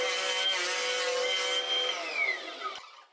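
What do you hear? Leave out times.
Large electric parquet floor sanding machine running with a steady whine.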